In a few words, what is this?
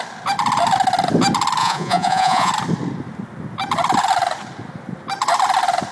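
sandhill crane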